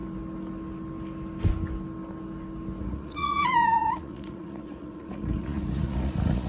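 British Shorthair cat giving one short, high meow that dips slightly in pitch about halfway through, after a single soft knock. Then rustling as the cats shift on the plush bed, with low purring.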